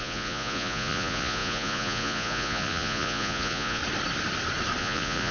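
Steady, even outdoor background hiss with no distinct event.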